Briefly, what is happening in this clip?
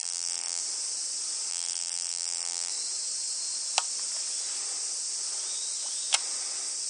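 Steady high-pitched insect chorus of midsummer, an unbroken buzz, with a few sharp clicks from handling fishing tackle scattered through it.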